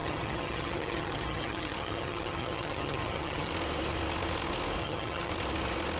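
Isuzu MU-X's 4JJ1 four-cylinder turbo-diesel idling steadily, running a little rough as intake cleaner spray is fed into its intake.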